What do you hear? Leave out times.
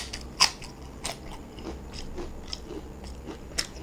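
Close-up crunching and chewing of a crisp fried papad.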